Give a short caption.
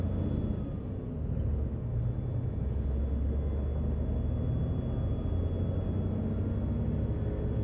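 Cabin sound of a 2011 Daewoo FX116 coach's rear-mounted Doosan DL08S turbodiesel inline-six.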